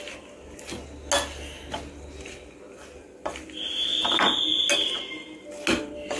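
A spoon tossing a chopped vegetable and fruit salad with sprouted green gram in a glass bowl: scattered clicks and knocks of the spoon against the glass. About three seconds in, a high-pitched whine lasts about a second.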